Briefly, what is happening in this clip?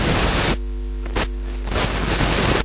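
Steady electrical mains hum with a few steady low tones, from the recording's audio chain.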